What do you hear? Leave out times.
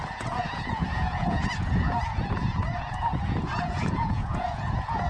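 A large flock of snow geese calling all at once, a dense, steady chorus of overlapping high honks, with wind rumbling on the microphone.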